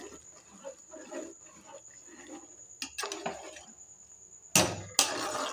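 A steel ladle stirring a large metal pot of chicken nihari as flour paste is mixed in to thicken it, with soft scrapes, a sharp clink about three seconds in and louder clanks and scraping near the end.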